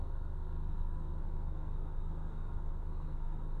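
Heavy truck's diesel engine running steadily, heard from inside the cab as a constant low drone.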